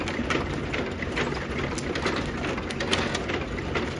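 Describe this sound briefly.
Mahjong tiles clicking and clacking as players draw, sort and discard them on an automatic mahjong table.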